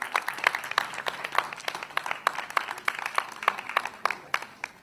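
Audience applauding, a crowd of irregular hand claps that thins out and fades near the end.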